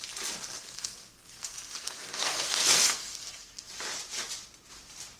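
Clear plastic wrapping crinkling and rustling in the hands as it is pulled open and off a packed item, loudest from about two and a half to three seconds in.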